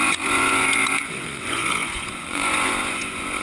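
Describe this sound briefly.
Motocross bike engine being ridden hard, its pitch and loudness rising and falling as the rider accelerates and backs off through the turns, heard from a helmet-mounted camera with a steady rumble of wind and track noise underneath.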